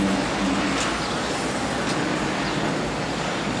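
Steady outdoor city background noise: a low, even hum of distant road traffic.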